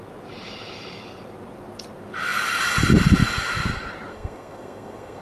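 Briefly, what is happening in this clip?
A person's breath close to the microphone: a faint breath in.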